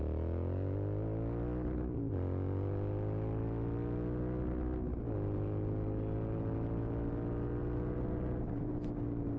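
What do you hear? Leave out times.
Royal Enfield Continental GT 650's parallel-twin engine through an aftermarket slip-on exhaust, accelerating up through the gears.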